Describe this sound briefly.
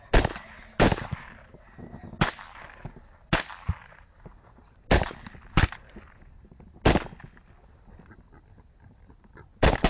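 Rapid semi-automatic rifle fire at a group of feral hogs: about twenty shots.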